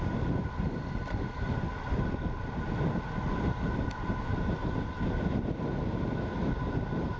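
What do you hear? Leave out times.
Wind buffeting the microphone of a camera on a road bike moving at racing speed, with a steady high two-note whine running throughout.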